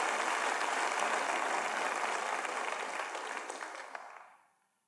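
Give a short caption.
Audience applauding in a hall.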